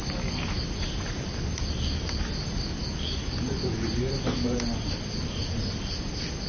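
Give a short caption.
Crickets trilling continuously: one steady, high-pitched, fast-pulsing chorus.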